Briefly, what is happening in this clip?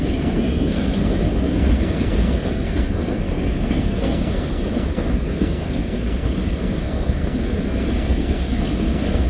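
Cars of a mixed manifest freight train rolling past, their steel wheels running on the rails in a steady, heavy rumble that stays even throughout.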